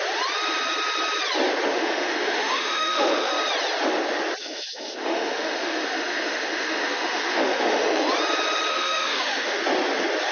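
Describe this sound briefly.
Leadwell VE-32i CNC machining centre drilling small holes under a steady spray hiss.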